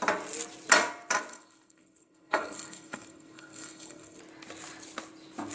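Dough being kneaded by hand on a steel plate: knocks and clinks of the dough and hand against the metal, loudest a little over half a second in. The sound drops away briefly, then starts again abruptly as fainter kneading over a low steady hum.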